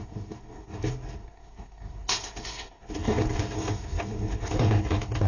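Light screwdriver clicks on the screws of an Aiwa VCR. From about three seconds in, its sheet-metal top cover is gripped and shifted, rattling and clattering, with two sharp knocks near the end.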